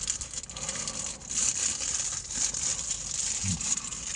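Plastic packaging crinkling and rustling as it is handled: a fine, continuous crackle.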